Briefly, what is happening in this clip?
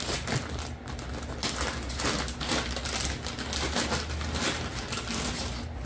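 Clear plastic zipper bag crinkling and rustling in gloved hands as it is opened and the parts inside are handled: a run of irregular crackles.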